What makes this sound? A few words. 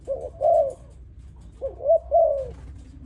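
spotted dove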